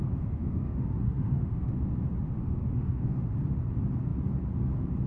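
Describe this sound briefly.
Steady running noise inside a JR West N700 series 5000 (N700A) Shinkansen car at speed: a loud, even low rumble of wheels on rail and the moving train.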